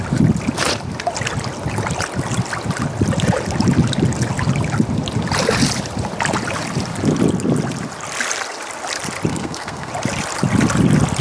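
Wind buffeting the microphone and small waves lapping against the shore, with gusts swelling loudest near the end. About half a second in comes one sharp snap, the release of a bait catapult.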